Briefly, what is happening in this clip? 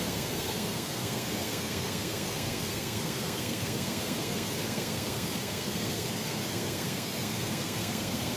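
Steady rushing of a flowing stream's water, an even noise with no separate splashes.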